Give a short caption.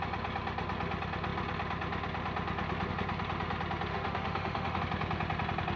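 Generator set's engine running steadily.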